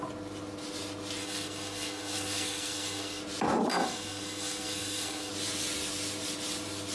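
Kitchenware handled at a gas stove: a small click near the start, then a short loud clatter of something knocked against the stove or pan about three seconds in, over a faint steady hum.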